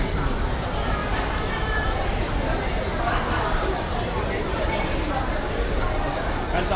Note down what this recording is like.
Agricultural products market, Traffic sound